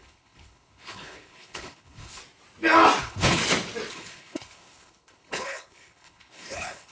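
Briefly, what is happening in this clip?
Two men wrestling on a carpeted floor: scuffling and shuffling with heavy thuds of bodies landing. It starts quietly.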